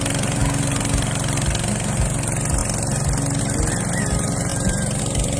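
A small engine running steadily, an even drone with no change in speed.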